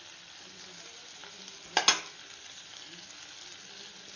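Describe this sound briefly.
Small onions, tomatoes and freshly added spice powder frying in oil in a steel kadai, a low steady sizzle.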